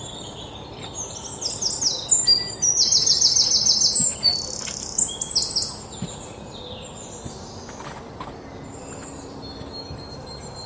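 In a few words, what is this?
bird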